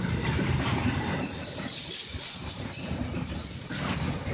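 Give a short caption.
Double-stack intermodal freight train rolling past at close range: a steady rumble and clatter of wheels over the rails.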